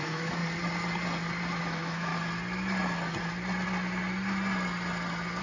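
Countertop blender motor running steadily, churning a thick red chili paste in a glass jar.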